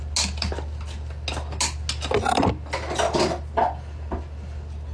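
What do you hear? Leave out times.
Farrier's hoof nippers trimming a pony's hoof wall: irregular sharp snaps and clicks, with short passages of scraping, over a steady low hum.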